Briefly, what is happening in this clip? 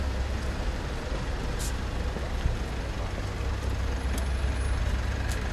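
Road traffic passing along a town street: a steady low rumble of engines and tyres.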